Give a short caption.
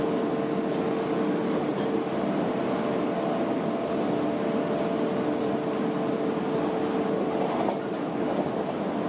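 Onboard a JR 115 series motor car running along the line: the steady hum of its MT54 traction motors and gearing over the rumble of wheels on rail.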